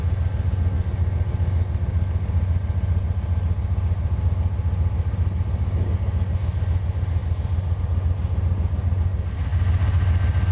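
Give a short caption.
Diesel freight locomotives, including a Conrail-painted EMD SD60I, working at full throttle to drag a heavy loaded coal train slowly up a grade. A steady deep engine rumble with a constant high whine over it.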